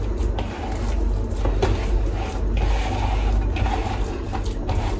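Hands kneading minced meat with breadcrumbs in a plastic bowl, making soft, irregular squishing and rubbing noises.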